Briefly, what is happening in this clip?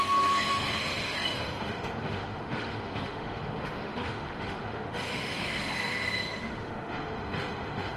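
Container freight train's wagons rolling past, with high-pitched wheel squeal that comes and goes in repeated bursts over the rolling rumble.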